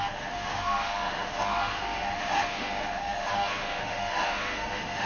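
Corded electric hair clippers running with a steady hum while being passed through the hair on top of the head.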